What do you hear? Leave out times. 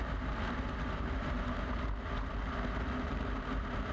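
KTM X-Bow's turbocharged Audi 2.0-litre four-cylinder engine heard from the open cockpit, under heavy wind buffeting on the microphone.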